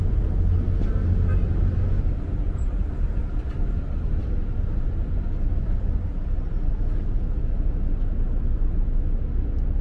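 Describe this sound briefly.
Street traffic: cars running past in a steady low rumble.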